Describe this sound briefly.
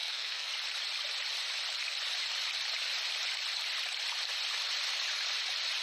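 A small stream cascading over rocks.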